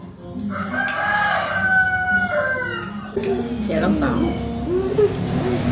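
A rooster crowing once in the background: one long call of about two seconds, held and then falling at the end. It is followed by softer, wavering calls.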